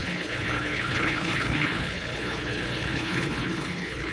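Small portable electric cement mixer running, its drum turning and churning wet concrete mix with a steady motor-and-gear hum and the grinding slosh of the mix.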